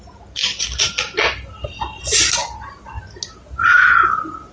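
Light clicks and rustles from a hand handling the recording device, with a short hiss about two and a half seconds in and a brief falling tone near the end.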